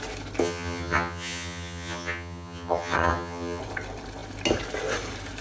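A spoon stirring thick risotto in a saucepan, with scattered scrapes and knocks against the pan, the loudest about three seconds in.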